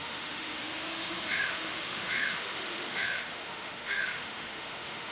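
A crow cawing four times in an even series, each caw short and harsh, over a steady background hiss.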